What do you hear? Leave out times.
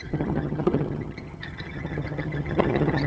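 Bats squeaking and chittering in many small overlapping calls, mixed with light clicks and flutters.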